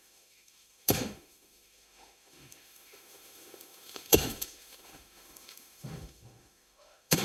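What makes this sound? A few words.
knocks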